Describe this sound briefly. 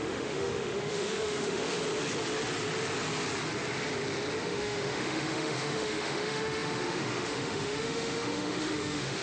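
A field of dirt modified race cars running together at speed, their V8 engines loud and continuous. Several engine notes overlap and waver up and down as the cars accelerate and lift through the turns.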